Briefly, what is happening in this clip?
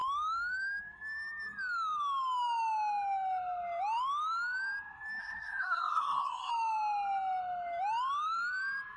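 Ambulance siren sounding a continuous wail: each cycle rises quickly in pitch.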